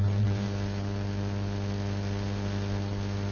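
Steady low electrical mains hum in the recording, with a short faint noise at the very start.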